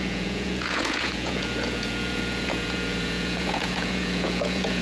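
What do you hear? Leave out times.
A machine's engine running steadily at an even speed.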